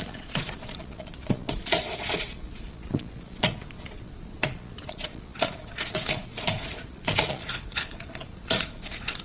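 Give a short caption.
Plastic pill bottles clicking and rattling against each other and the shelf as they are handled, a run of small, irregular clicks.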